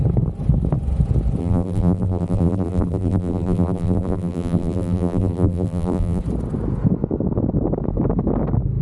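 Yamaha XMAX 300 scooter's single-cylinder engine running steadily under way, with wind rushing over the microphone. The wind noise eases about six and a half seconds in, leaving the engine hum clearer.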